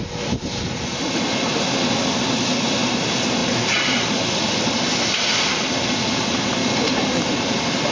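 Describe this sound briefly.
Steam locomotive 3642, a NSW 36 class 4-6-0, hissing steam steadily while it is turned on a turntable.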